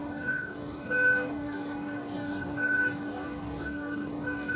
Soundscapes > Urban
St Nazaire-Industrial Bulk Port- crane bip ambiance
Unloading dock, hudge unloading crane, bib while moving.